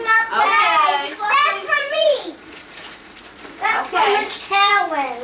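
Young children's voices talking in short stretches, with a brief lull a little after the halfway point.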